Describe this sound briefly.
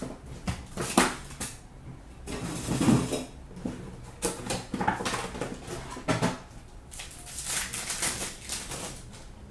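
Hockey card packs being torn open and their cards handled: an irregular run of crinkles, rustles and small clicks from wrappers and card stock, sometimes in quick bunches.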